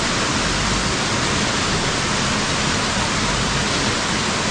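Off-road 4x4 vehicle driving over rough ground: a steady low rumble under a constant rushing noise.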